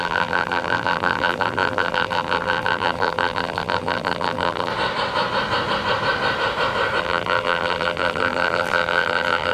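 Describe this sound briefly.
Model trains running on the layout.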